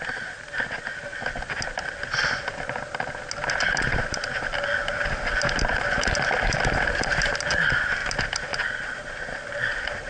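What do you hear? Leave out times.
Mountain bike running fast down a bumpy dirt singletrack.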